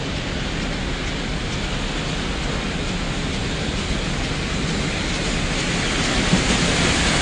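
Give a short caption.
Steam locomotive and its passenger train approaching at speed, a hissing rail and steam noise that grows steadily louder.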